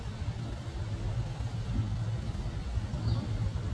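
Steady low rumble under a faint hiss: outdoor ambience.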